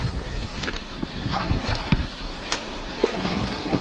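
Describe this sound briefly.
Water lapping and splashing in small irregular bursts against the hull of an inflatable rubber dinghy.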